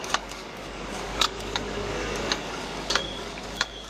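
About six light, sharp clicks and clinks as a scooter's kick-start cover and its parts are handled, over a steady background noise.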